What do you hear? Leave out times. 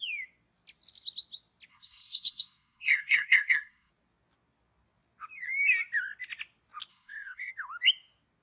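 White-rumped shama singing: a varied string of rich whistled phrases in runs with short pauses.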